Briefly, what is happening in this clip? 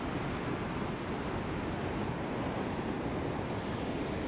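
Mountain river in full flow, the Baspa rushing in whitewater rapids over and around boulders: a loud, steady rush of water.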